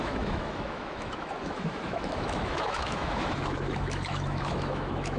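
Choppy water lapping and splashing against a jet ski's hull, with wind noise on the microphone. A low steady hum comes in about halfway through.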